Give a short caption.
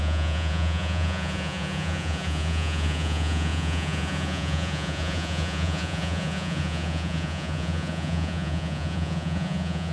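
Farm tractor's diesel engine running steadily under load as it works a flooded rice paddy.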